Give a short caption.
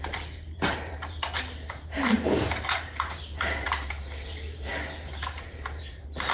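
Scattered footfalls and taps of trainers on a hard floor during a knee-lift and side-kick exercise.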